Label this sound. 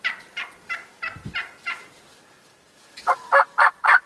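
turkey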